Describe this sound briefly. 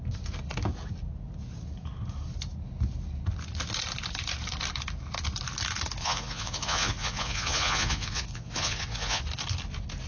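Foil wrappers of Yu-Gi-Oh booster packs being torn open and crinkled by hand, in several spells of crackling and tearing with short pauses between.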